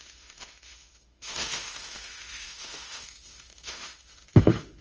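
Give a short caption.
Plastic sheeting crinkling and rustling close to the microphone in irregular crackly bursts.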